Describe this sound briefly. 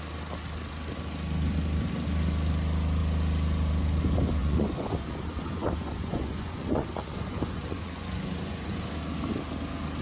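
Street ambience with the low, steady hum of a motor vehicle engine.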